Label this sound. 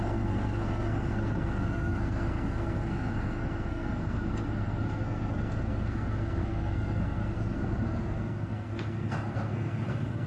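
road roller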